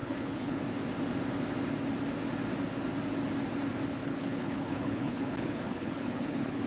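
A large engine running steadily at constant speed, a continuous mechanical drone with a steady hum.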